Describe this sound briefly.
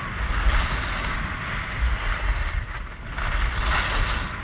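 Skis hissing and scraping over snow during a fast downhill run, with wind rushing over the microphone.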